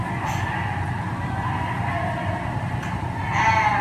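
A faint, drawn-out voice near the end over a steady low hum.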